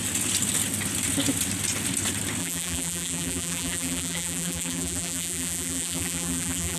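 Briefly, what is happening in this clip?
Eggs sizzling on a steel flat-top griddle while a metal spatula chops and scrapes them against the plate, making many sharp metallic clicks and taps over a steady hiss.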